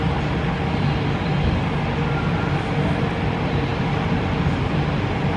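A steady mechanical hum: an unchanging low drone with an even hiss over it.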